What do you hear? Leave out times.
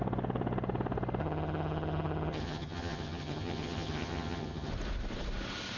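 Mi-8-type military transport helicopter flying overhead: a rapid, even chop of the rotor blades over a steady turbine hum.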